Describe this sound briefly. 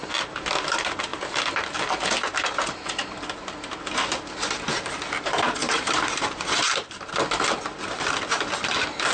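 Hands working cardboard and plastic packaging: irregular crinkling, clicks and scrapes.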